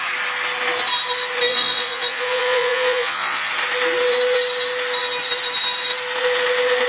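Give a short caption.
Compact trim router running at speed with a steady high whine, its bit cutting a shallow mortise in sycamore for bed-rail hardware. The whine breaks off briefly a few times.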